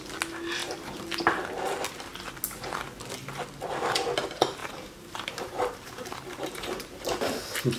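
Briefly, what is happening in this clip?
Irregular light clinks and taps of chopsticks and fingers against ceramic plates and bowls as food is picked up and rolled at the table.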